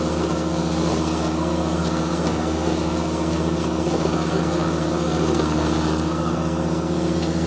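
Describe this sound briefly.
John Deere 1025R compact tractor's three-cylinder diesel running steadily under load, driving a rear-mounted mower through dry corn stalks. The pitch holds even throughout.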